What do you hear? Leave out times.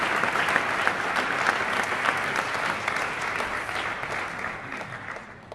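Audience applauding.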